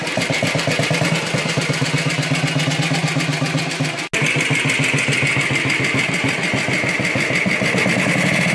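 Junak M10's single-cylinder four-stroke engine idling, each firing pulse distinct, growing louder about seven and a half seconds in. There is a brief break about halfway through.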